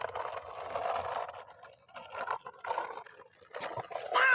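Hard plastic toy dump truck rolling and scraping over gritty concrete, with uneven scratching and light clicks from its wheels. Just before the end comes a short, loud, high-pitched cry that drops sharply in pitch as it ends.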